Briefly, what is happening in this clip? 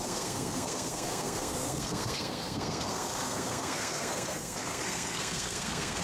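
Rain and hail pelting a vehicle's roof and windshield in a severe thunderstorm, heard from inside the cabin as a dense, steady patter of many small strikes.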